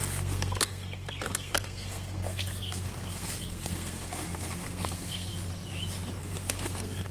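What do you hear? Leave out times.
Scattered small bird chirps over a steady low rumble.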